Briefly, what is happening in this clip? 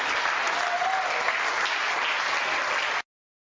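Crowd of dancers applauding after a folk dance tune, with a voice or two calling out among the clapping.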